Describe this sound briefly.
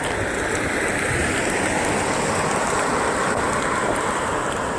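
A compact SUV driving past across an asphalt parking lot.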